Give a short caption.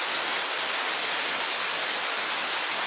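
Steam blowing off through a boiler's safety valve as a steady, very loud hiss. The valve has lifted under test pressure of 14.0 kgf/cm² on an ATA MP813 boiler and is venting straight to the atmosphere. It is heard through a video-call screen share.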